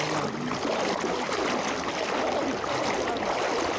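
Legs wading through shin-deep floodwater: irregular splashing and sloshing with each step over the rush of moving water.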